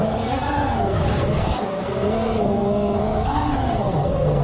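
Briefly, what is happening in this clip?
Electric motors of an FPV racing quadcopter whining, the pitch rising and falling constantly with the throttle as it flies.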